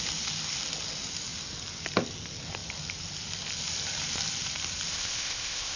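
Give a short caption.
Pheasant breast goujons sizzling in hot fat in a cast-iron skillet: a steady frying hiss.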